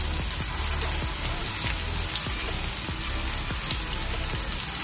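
Beef kababs shallow-frying in oil in a pan: a steady sizzle with small scattered crackles, and light taps of wooden spatulas as the kababs are turned over.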